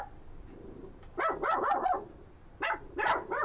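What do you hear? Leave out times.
A run of animal calls, several kinds one after another.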